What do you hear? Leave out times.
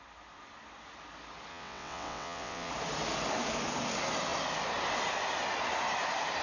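Corail Intercités passenger train passing at speed.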